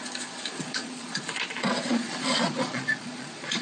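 Plastic Lego bricks being handled and pressed onto a build: faint scattered clicks and plastic rubbing on plastic, with a short scrape about two and a half seconds in.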